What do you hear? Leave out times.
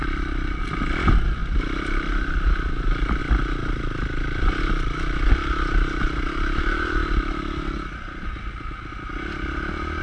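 Honda CRF250X's single-cylinder four-stroke engine running on a dirt bike riding rough single-track, its pitch rising and falling with the throttle, heard from a handlebar-mounted camera. Chassis clatter runs through it, with a couple of sharp knocks.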